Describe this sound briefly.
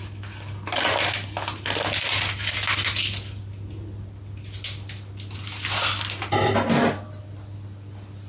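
Paper butter wrapper crinkling and tearing as a small piece of butter is unwrapped by hand, in several rustling bursts with short pauses between them. A faint steady hum runs underneath.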